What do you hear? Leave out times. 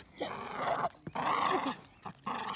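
A dog growling in a series of short rough bursts while tugging on a rope in play.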